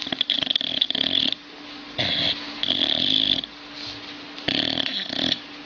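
A sleeping, dreaming dog snoring: three noisy breaths a couple of seconds apart.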